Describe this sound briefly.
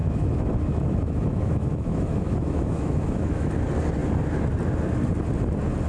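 Motorcycle engine running steadily at cruising speed, mixed with road and wind noise at the rider's microphone.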